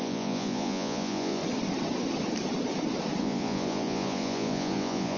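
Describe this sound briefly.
Steady rushing of floodwater pouring over a river weir, the River Avon running high and brown in flood.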